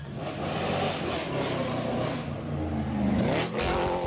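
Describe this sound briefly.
Chevrolet C5 Corvette's V8 accelerating past.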